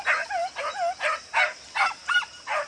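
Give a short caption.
Hunting beagles giving tongue out in the scrub.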